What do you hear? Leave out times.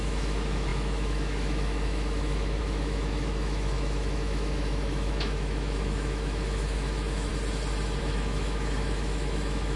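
Hitachi Zaxis 210F excavator's diesel engine running steadily as it works.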